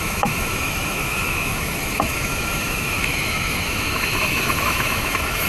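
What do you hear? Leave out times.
Underwater recording on a reef: a faint hiss with scattered sharp clicks and snaps.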